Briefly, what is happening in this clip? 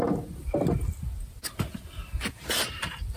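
Scattered knocks and scrapes of wooden lumber being handled, with a few louder knocks of the timber.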